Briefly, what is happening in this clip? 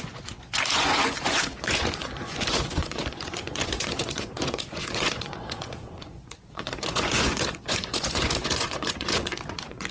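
Clear plastic bags holding plastic model-kit sprues crinkling as they are handled and lifted out of a cardboard box. The crinkling comes in several irregular bouts.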